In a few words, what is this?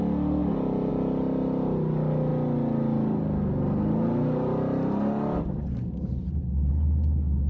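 car engine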